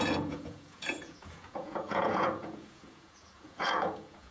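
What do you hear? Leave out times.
Hand work on steel mower parts: clinks of bolts and metal pieces.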